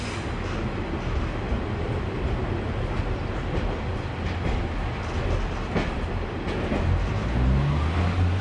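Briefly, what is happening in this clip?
Cabin ride noise of a Class 142 Pacer diesel railbus, heard from inside the saloon: a steady rumble of the underfloor diesel engine and running gear.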